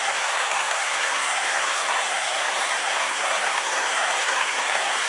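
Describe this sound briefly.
Model railway passenger coaches rolling along the track close by, their small wheels on the rails giving a steady rolling noise with a few faint ticks.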